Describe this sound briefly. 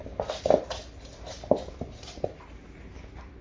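A cat and a small dog scuffling on a hardwood floor.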